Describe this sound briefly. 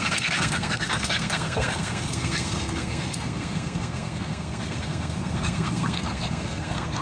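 Two dogs play-wrestling, panting, with scuffling and mouthing noises.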